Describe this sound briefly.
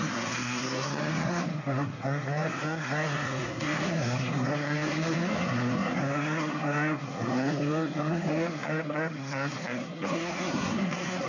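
Engines of several old passenger cars racing on a dirt figure-8 track, revving up and easing off over one another, so the pitches keep rising and falling.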